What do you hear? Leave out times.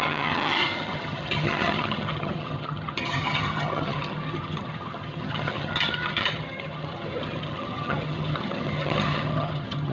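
A metal spatula stirring and scraping thick curry gravy in an aluminium kadai, with sharp clinks against the pan, over the steady low sizzle of the simmering curry.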